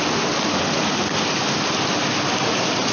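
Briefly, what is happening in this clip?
Large monumental fountain's water cascading from its tiers into the basin: a steady, even splashing rush like heavy rain.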